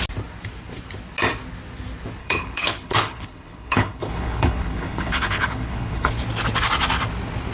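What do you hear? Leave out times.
Kitchen prep: a fast scratchy rattle.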